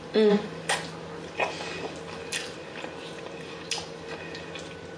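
Close-miked eating of a mouthful of noodles: sharp wet mouth clicks and chewing sounds a second or so apart, with a short hummed vocal sound about half a second in. A fork clicks in the plastic takeout tray near the end, over a faint steady hum.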